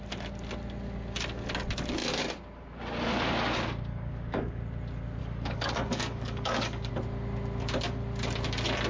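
Steel tow chain rattling and clinking against a flatbed's steel diamond-plate deck as it is handled, over the tow truck's engine idling steadily.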